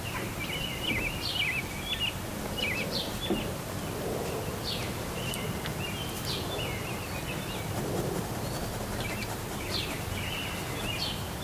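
Wild birds chirping in short, repeated calls over a steady outdoor background hiss.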